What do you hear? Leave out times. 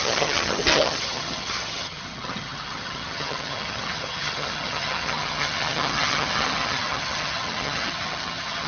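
Pickup trucks driving through snow and mud: a steady rushing noise of engine and tyres.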